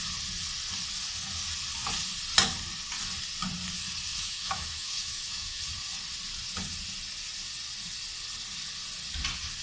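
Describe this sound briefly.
Carrots and string beans sizzling steadily in a frying pan while being stirred with a spatula, with scattered sharp knocks of the spatula against the pan.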